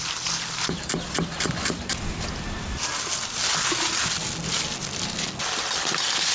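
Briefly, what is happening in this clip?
A sequence of cooking sounds: clicks and knocks of handling food.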